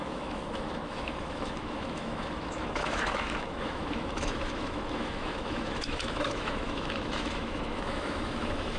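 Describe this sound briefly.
Mountain bike riding a dirt trail: steady wind on the microphone over the rumble of the tyres, with scattered sharp clicks and rattles from the bike.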